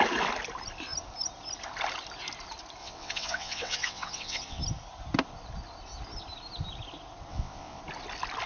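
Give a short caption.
Water sloshing and splashing in irregular swells as a person wades through thigh-deep river water in waders.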